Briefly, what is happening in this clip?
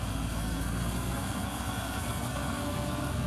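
Caterpillar 312B hydraulic excavator's diesel engine running steadily under working load as it dumps, swings and digs, with a steady hum over a deep rumble that shifts a little as the work changes.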